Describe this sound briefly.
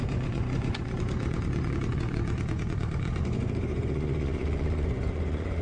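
A small boat's motor running loudly under way.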